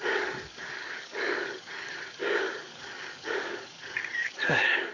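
A hiker's heavy, rhythmic breathing close to the microphone, about one breath a second, with a louder sighing exhale near the end: out of breath from hiking in the heat. A sharp click just before the end.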